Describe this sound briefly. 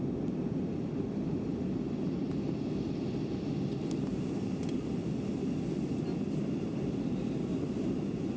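Steady low roar of a jet airliner's engines and rushing air, heard from inside the passenger cabin on final approach.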